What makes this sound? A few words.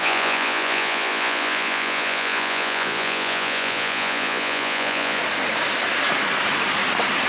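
flowing water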